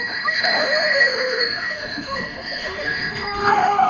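Sustained bell-like ringing tones, with wavering, gliding pitched sounds weaving over them.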